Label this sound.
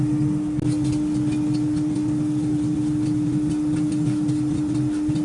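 motor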